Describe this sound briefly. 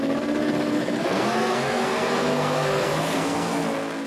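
Two drag cars, one of them turbocharged and 2JZ-powered, launching and accelerating hard down the strip at full throttle.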